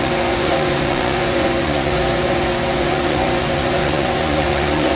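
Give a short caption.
Stand mixer motor running steadily on its lowest stir speed, an even hum, as it beats eggs into creamed butter and sugar for a pound cake batter.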